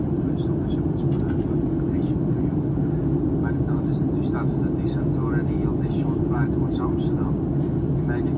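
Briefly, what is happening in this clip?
Steady cabin noise of a Boeing 737-900 airliner in flight: the even, deep sound of its jet engines and airflow heard from inside the cabin. Voices talk faintly over it.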